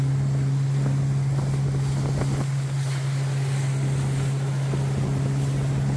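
Jet ski engine running at steady revs, a constant even hum with wind noise over it.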